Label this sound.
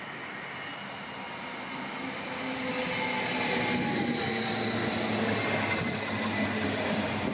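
train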